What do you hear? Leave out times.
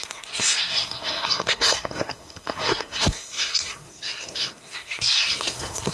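Budgerigars chirping and chattering in a colony cage.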